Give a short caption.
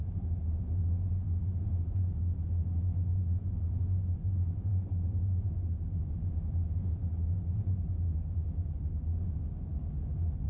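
Scania R480 truck's diesel engine and tyre rumble heard from inside the cab while cruising steadily: a deep, even drone.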